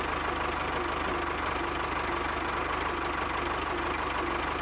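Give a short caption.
A tractor engine running steadily with a chugging, knocking note.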